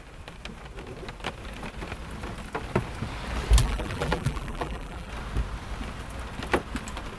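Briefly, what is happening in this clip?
Rain falling on a car, heard from inside the cabin: scattered drops tapping irregularly on the roof and windshield, with a few louder thuds.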